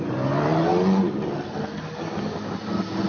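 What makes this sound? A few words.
vehicle engine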